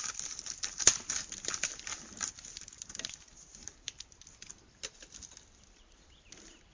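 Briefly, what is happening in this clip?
Trail-camera audio of American black bears climbing a tree.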